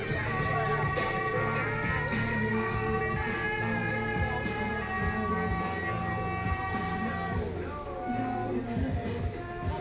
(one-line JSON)
{"title": "108台灣台北市萬華區青山里 - Traditional temple festivals", "date": "2012-12-04 14:59:00", "latitude": "25.04", "longitude": "121.50", "altitude": "16", "timezone": "Asia/Taipei"}